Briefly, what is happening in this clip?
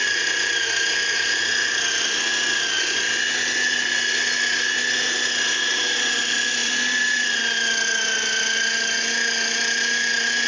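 Electric meat grinder's motor running with a steady, loud whine as vegetables are pushed down its feed tube and minced.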